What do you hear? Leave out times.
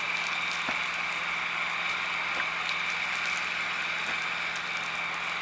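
Dry grass burning, with scattered sharp crackles over a steady hiss and a low, even engine hum.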